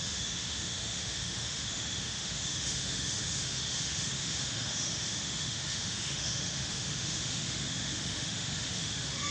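Steady outdoor ambience: a low, even rumble under a continuous high insect drone, with a few short, faint bird chirps.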